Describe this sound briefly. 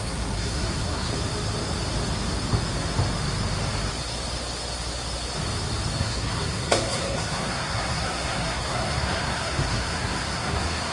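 Bus assembly plant machinery as an overhead crane hoist carries a school bus body.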